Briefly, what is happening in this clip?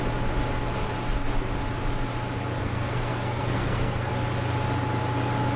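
Steady mechanical hum with a rushing noise and a constant high whine.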